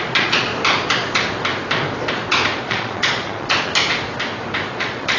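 Chalk on a blackboard while writing: a string of short, irregular taps and scrapes, two or three a second, that stops shortly before the end.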